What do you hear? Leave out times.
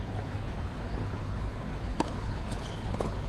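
Tennis ball struck by rackets and bouncing on a hard court during a rally.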